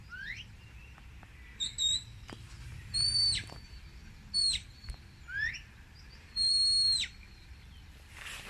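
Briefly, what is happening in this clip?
A handler's whistle commands to a working sheepdog. There is a long string of short, sharp, high whistles with pauses between them.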